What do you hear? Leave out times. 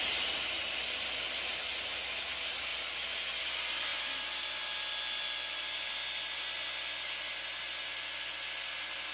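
Graule ZS 170N pull-over circular saw running: the electric motor and large circular blade spinning at speed, a steady whine with several held tones over a constant hum.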